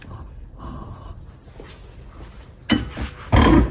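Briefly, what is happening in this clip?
Steel shovel being shifted about in a bench vise.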